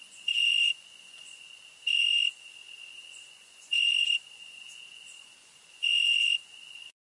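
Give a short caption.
Cricket singing: a steady high trill.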